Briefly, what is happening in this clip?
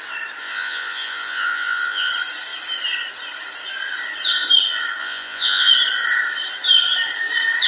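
Birds chirping.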